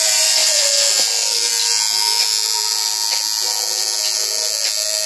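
Coil tattoo machine buzzing steadily as it runs on the skin, its pitch dipping slightly about a second in.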